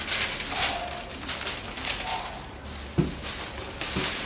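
Rustling and a few light knocks from handling as gingerbread dough is cut out with a plastic cookie cutter on floured baking paper.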